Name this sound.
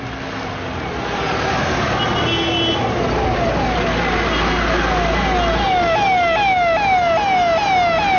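siren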